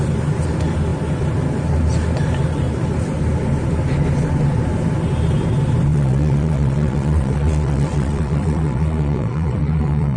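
Steady low background rumble with a faint steady hum, and a few soft clicks scattered through it.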